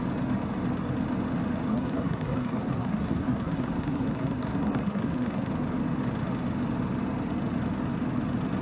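Vehicle engine idling steadily, with a constant low hum and no change in speed.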